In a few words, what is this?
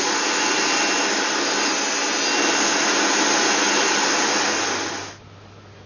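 table saw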